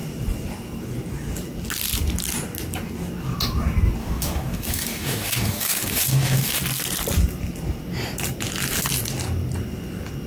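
Soft, irregular crinkling and rustling of something being handled, with a sharper crackle near the end.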